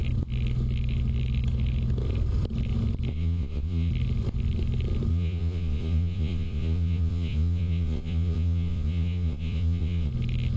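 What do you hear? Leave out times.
Inflatable hovercraft's engine and caged propeller running steadily at low speed, a loud, even drone with a fast flutter over it.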